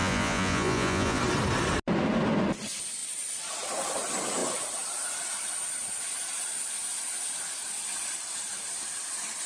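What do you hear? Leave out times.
CNC plasma torch cutting steel plate: the plasma arc makes a steady loud hiss.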